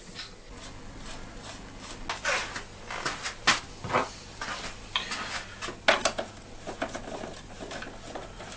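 Scattered small metal clicks and taps as a bolt and hex key are handled and fitted into a mountain bike's rear-suspension rocker link, the sharpest click about three and a half seconds in.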